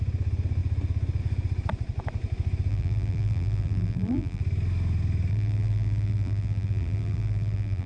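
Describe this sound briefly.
KTM 390 Adventure's single-cylinder engine running steadily as the motorcycle rides through slippery mud.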